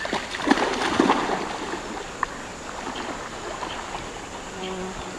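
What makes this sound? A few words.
insect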